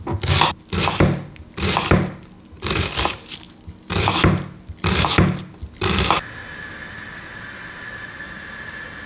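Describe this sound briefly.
Chef's knife chopping an onion on a wooden end-grain cutting board.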